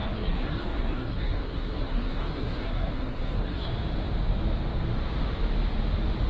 THSR Tainan Station, Guiren District - Walking through the station
Walking through the station
Guiren District, Tainan City, Taiwan